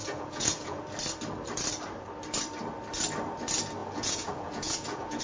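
Repeated light metallic clinks, about two a second, as an alloy wheel is clamped onto the chuck of a vertical CNC wheel repair lathe. Under them runs a faint steady hum.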